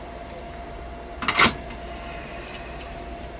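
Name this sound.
click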